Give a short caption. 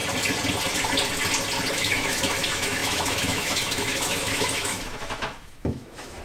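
Running water.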